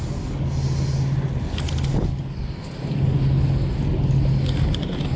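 A steady low engine hum, a deep droning tone that holds through the whole stretch.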